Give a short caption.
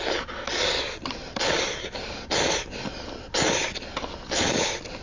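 A person slurping instant ramen noodles off chopsticks: a quick series of about eight airy slurps.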